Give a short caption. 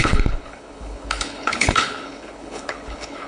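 Clicks and knocks of RCA plugs and cables being handled and pushed into the jacks of an open audio mixer board, in two short clusters.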